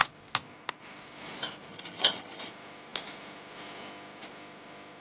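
Hot oil steaming in a wok, crackling: a faint hiss with about seven sharp pops, most of them in the first three seconds.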